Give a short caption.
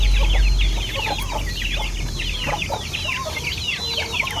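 A flock of young Aseel and Erode chicks peeping constantly, many short, high, falling cheeps overlapping one another.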